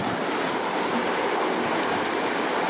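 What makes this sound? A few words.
rushing water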